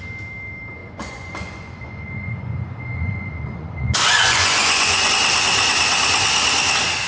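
Honda B18C 1.8-litre DOHC VTEC four-cylinder cranking on the starter, then firing about four seconds in and running loudly: its first start-up after the engine-bay rebuild. A steady high whine is heard before it catches.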